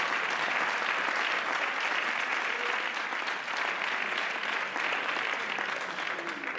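Audience applauding steadily, tailing off near the end.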